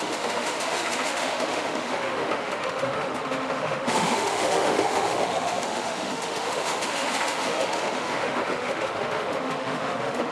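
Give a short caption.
Two coupled Lionel O-gauge ALCO diesel locomotives running around the track: a steady whir of their electric motors with the rattle of wheels on the rails, swelling and easing a little as they go around the loop.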